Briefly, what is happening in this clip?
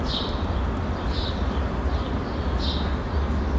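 Wind buffeting the microphone, a steady low rumble, with a small bird giving about seven short, high chirps scattered through it.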